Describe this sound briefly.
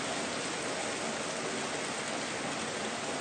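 Heavy rain falling steadily: a dense, even hiss of drops that keeps up without let-up.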